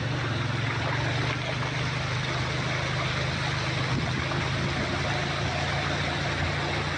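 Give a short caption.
A motorcycle engine runs loudly and steadily.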